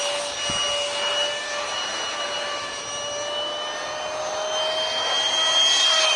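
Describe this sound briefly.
Electric ducted fan of a foam RC jet (Detrum 70mm EDF) whining at high throttle in flight.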